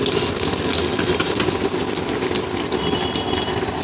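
Battered egg chops deep-frying in hot oil: a faint, irregular crackle of small pops from the frying.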